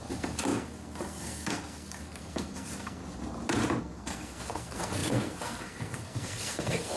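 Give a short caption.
Scissors cutting through packing tape on a cardboard box, with irregular sharp clicks, scrapes and cardboard crackling.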